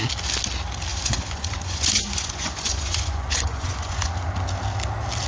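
Footsteps: scattered light scuffs and clicks over a steady low rumble, one sharper click about two seconds in.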